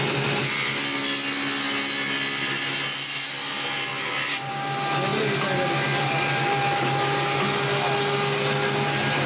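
Electric woodworking saw running with a steady motor hum, and the harsher hiss of a board being cut from about half a second in to about four seconds in, where the sound briefly dips.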